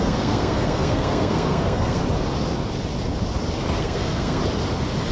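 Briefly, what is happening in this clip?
Ocean surf rushing onto a sandy beach, mixed with wind buffeting the microphone in a steady, dense rush that swells slightly now and then.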